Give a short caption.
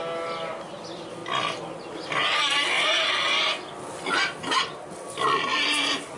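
A boar making a string of loud calls, about six in all.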